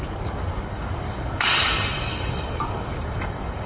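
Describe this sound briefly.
A disc striking a metal disc golf basket.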